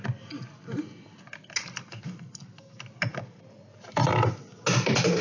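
Handling noise from a rubber-gloved hand at a foam tray: scattered light clicks and taps, then two loud rustling scrapes about four and five seconds in.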